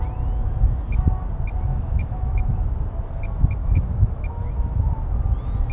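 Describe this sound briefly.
Wind buffeting the microphone with a steady low rumble, while small birds chirp repeatedly and give short whistled calls in the background.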